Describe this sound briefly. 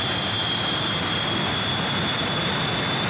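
Jet engines of a three-jet Mack show truck running with a high steady whine that creeps up in pitch.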